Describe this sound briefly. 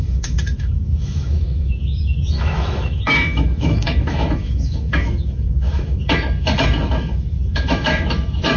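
Scattered metallic clinks and clicks of a socket and steel nuts being worked onto the transmission crossmember bolts, over a steady low hum.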